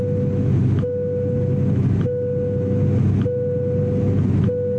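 Cabin drone of an ATR42-600 turboprop in flight: steady propeller and engine noise with a deep hum. Over it, a plain tone sounds five times, each about a second long and starting with a click, at a steady pace.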